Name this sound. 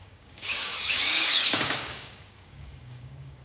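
electric drill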